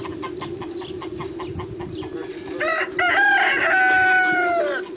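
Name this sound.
chicken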